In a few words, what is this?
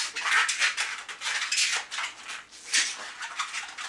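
balloon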